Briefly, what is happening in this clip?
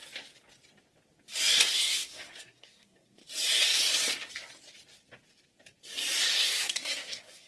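Sharpening stone drawn along the edge of an M390 steel chef knife in a guided sharpening system.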